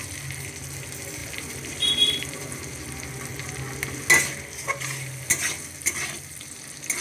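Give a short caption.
Potato chunks frying in hot oil in a metal kadai, sizzling steadily, while a metal spatula stirs them, with frequent clicks and scrapes against the pan.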